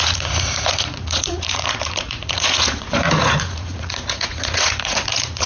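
Thin plastic toy wrapper crinkling and crackling in irregular spells as it is handled and pulled open by hand.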